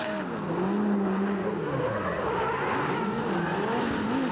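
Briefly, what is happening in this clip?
Drift cars sliding through a corner, their engines revving hard and dropping back again and again as the throttle is worked, over tyre screech.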